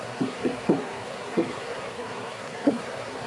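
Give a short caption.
Dry-erase marker writing on a whiteboard: about a dozen short, irregular taps and strokes of the pen tip against the board.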